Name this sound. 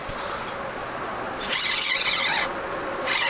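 fishing reel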